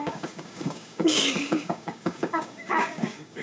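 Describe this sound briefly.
Siberian husky vocalizing in a string of short barks and whines.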